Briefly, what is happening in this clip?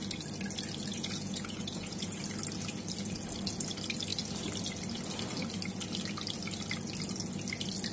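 Reef aquarium water trickling and dripping steadily, a constant patter of small drips and splashes over a steady low hum.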